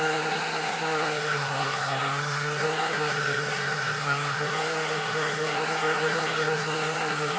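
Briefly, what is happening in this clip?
Husqvarna T540 top-handle chainsaw running at high speed, cutting into a log.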